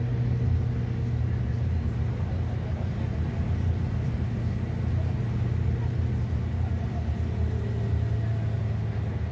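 Scania K320 city bus's rear-mounted diesel engine running steadily, heard from inside the passenger cabin as a constant low hum.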